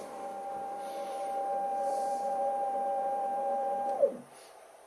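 Stepper motor of a DIY CNC lathe moving the drill in its collet holder up to the workpiece: a steady whine that rises in pitch as the axis speeds up, holds, then falls as it stops about four seconds in, ending with a sharp click.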